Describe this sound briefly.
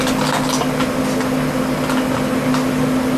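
Scattered light clicks of computer keys as moves are stepped through in chess software, over a steady low electrical hum.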